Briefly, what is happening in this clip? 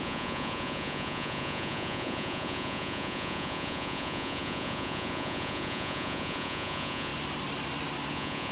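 Sawmill band saw running steadily as teak logs are sawn into slabs, a loud constant machine hum.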